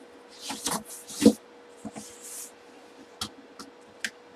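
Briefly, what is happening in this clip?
Cardboard shipping box being cut open with a box cutter and handled: scraping swishes of the blade through the packing tape and cardboard, and several sharp knocks on the box.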